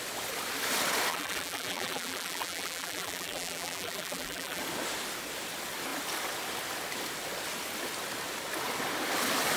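Ocean surf: a steady wash of noise that swells about a second in and again near the end, like waves breaking.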